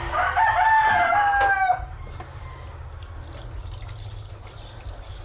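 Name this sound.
rooster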